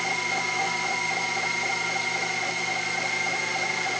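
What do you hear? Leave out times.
Sherline CNC mill machining Delrin on its rotary fourth axis: a steady high whine from the spindle.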